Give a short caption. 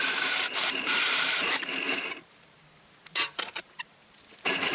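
Turning tool cutting into a pine and epoxy resin bowl spinning on a wood lathe.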